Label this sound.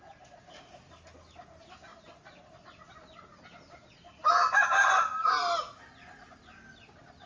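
rooster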